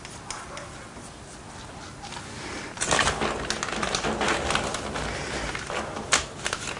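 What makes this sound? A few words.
plastic bag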